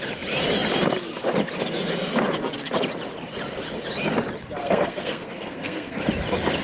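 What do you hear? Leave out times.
Radio-controlled monster trucks racing on a dirt track: electric motors and gears whining as they throttle up and down, with tyres scrabbling on the dirt and faint voices behind.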